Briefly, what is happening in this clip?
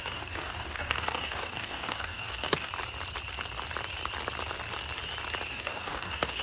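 Firewood crackling with sharp, scattered pops in a small wood-burning camp stove, over rain pattering on a plastic-wrap shelter.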